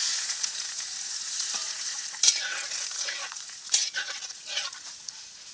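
Whole spices (cumin seeds, bay leaves and whole garam masala) sizzling in hot mustard oil in a kadai, stirred with a spatula that scrapes the pan a few times. The sizzle is loudest at first and dies down as the spices fry.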